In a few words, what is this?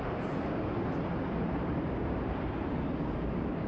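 aircraft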